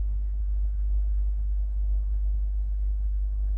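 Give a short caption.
Loud, steady low electrical mains hum with a ladder of fainter overtones above it, unchanging throughout.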